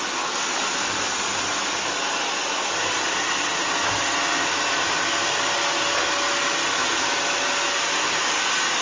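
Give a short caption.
Xiaomi Mi Robot Vacuum Mop 2S robot vacuum running across a tiled floor, its suction fan making a steady rushing noise with a faint steady hum.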